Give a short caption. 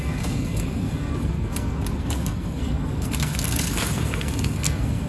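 Clear plastic packing film rustling and crinkling as it is pulled through the machine's rollers, with scattered light clicks, over a steady low hum.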